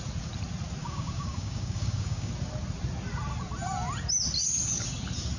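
A short cluster of high-pitched, gliding chirping calls about four and a half seconds in, preceded by a few fainter falling calls, over a steady low rumble.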